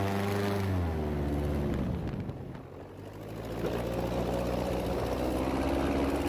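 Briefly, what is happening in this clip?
Airboat engine and propeller running at speed.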